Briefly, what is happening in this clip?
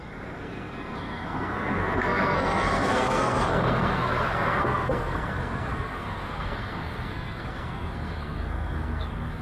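A car passes by.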